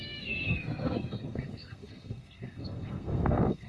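A high, drawn-out animal call at the start, falling slightly in pitch over about a second. Under it, a low rumble of wind buffeting the microphone, loudest about three and a half seconds in.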